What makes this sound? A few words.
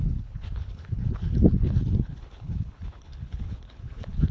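wind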